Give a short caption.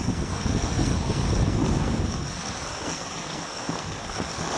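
Wind buffeting the microphone and water rushing past the hulls of a Taipan catamaran sailing at about ten knots.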